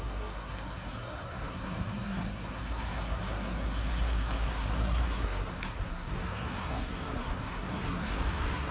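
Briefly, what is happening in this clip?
Road traffic.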